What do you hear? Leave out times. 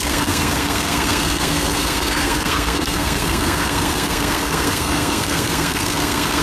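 Sliced pork and cabbage simmering and sizzling in a nonstick frying pan while a spatula stirs and turns them.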